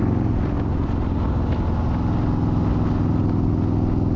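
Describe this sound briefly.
Harley-Davidson motorcycle's V-twin engine running, its pitch stepping up and down several times as engine speed changes.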